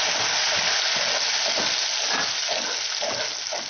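Melted butter sizzling and bubbling in hot melted sugar just after it is added, the caramel for peanut chikki. A metal spatula stirs the mixture and scrapes the pan in repeated strokes, and the sizzle eases slightly near the end.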